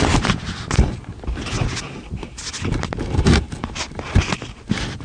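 Irregular knocks, thumps and scrapes, with rustling handling noise on the microphone.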